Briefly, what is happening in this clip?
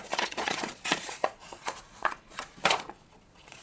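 Unboxing handling sounds: packaging and paper rustling and crinkling, with frequent clicks and a few duller knocks as parts of a folding laptop stand are handled and set on a table.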